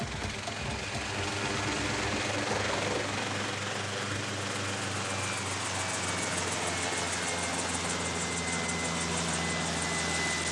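Helicopter in flight: steady engine and rotor noise with a strong low hum, dropping away sharply near the end.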